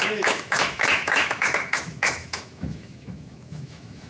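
Small audience applauding, quick close hand claps that die away about two and a half seconds in.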